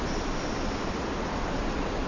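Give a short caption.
Steady rushing wind noise.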